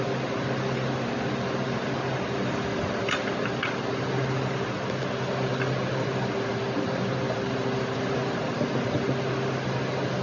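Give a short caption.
A steel-headed hammer knocking on the top rail of a hardwood frame.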